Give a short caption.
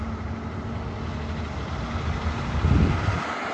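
Diesel semi-truck hauling a coal dump trailer, approaching and growing steadily louder as its engine pulls up the road.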